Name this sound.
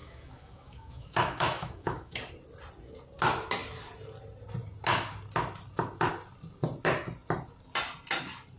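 spatula and pan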